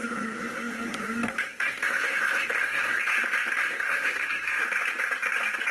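An audience applauding, a dense patter of clapping that starts about one and a half seconds in. Before it there is only a low steady hum, broken by a sharp click.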